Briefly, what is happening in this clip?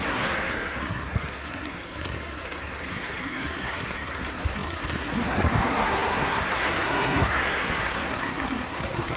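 Bicycle rolling along a paved cycle path: steady tyre and wind noise with small rattles and clicks from the bike, and traffic on the road alongside passing in a few swelling whooshes.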